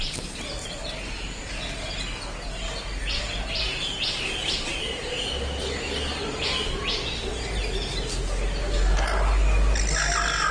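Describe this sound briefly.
Cochin bantam chickens making short, high chirping calls again and again.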